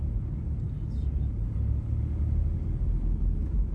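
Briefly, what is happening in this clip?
Car driving.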